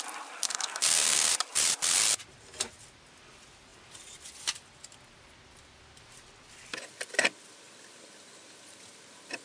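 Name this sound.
wire brush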